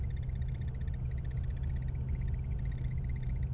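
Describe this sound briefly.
Cabin noise inside a sleeper coach bus on the move: a steady low drone of engine and road, with a faint steady whine over it.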